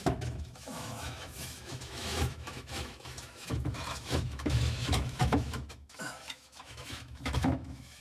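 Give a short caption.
Coated chipboard shelf unit scraping and bumping on top of a wardrobe as it is slid and pushed into place: irregular rubbing with a few sharp knocks.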